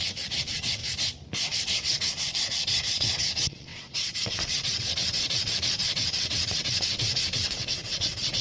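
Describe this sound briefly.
Fast back-and-forth hand sanding of a rusty metal cover plate from an Olympus Pen EE-3 camera, a steady scratching rub broken by a few brief pauses.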